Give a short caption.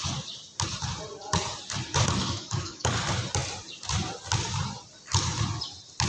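A basketball being dribbled on an indoor gym court, with repeated irregular bounces that ring in the large hall.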